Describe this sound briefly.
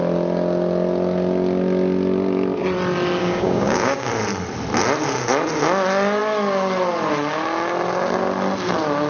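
Drag-racing street cars' engines revving hard and accelerating down the strip. The pitch climbs again and again with sharp dips, like quick gear changes, in two similar runs.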